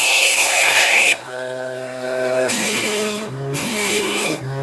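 Small homemade bench saw, a DC motor spinning a thin cutting disc, cutting PVC pipe. There is a high whine with a hissing grind while the disc is in the cut. The pitch sinks as the motor is loaded and climbs back when the disc spins free, once in the first second and again from about three to four and a half seconds in.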